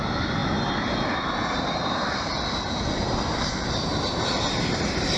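Jet engines of a Boeing 757 airliner on low landing approach: a rushing engine noise that grows louder as the plane closes in, with a high whine in it that bends in pitch in the last couple of seconds.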